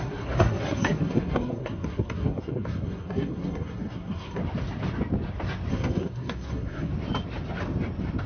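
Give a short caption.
Narrow-gauge steam train of the Cumbres & Toltec Scenic Railroad running, its wheels clicking steadily over the rail joints.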